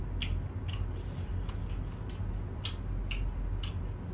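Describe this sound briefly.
A person chewing and biting pieces of chicken close to the microphone.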